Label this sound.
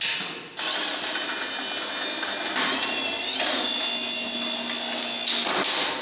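stair climber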